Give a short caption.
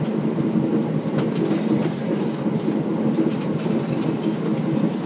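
Inside the cabin of a converted 1987 Thomas Built Transit Liner bus on the move: its rear-mounted Caterpillar 3208 diesel runs with a steady low drone.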